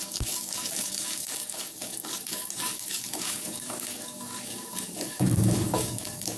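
Urad dal sizzling in hot oil in a nonstick kadai, stirred with a wooden spatula, with a steady high hiss. There is a sharp click just under half a second in and a brief louder low rumble about five and a half seconds in.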